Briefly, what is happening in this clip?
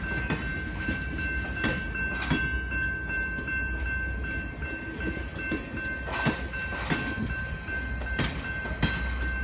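Grand Canyon Railway stainless-steel passenger cars rolling slowly through a grade crossing as the train pulls into the station.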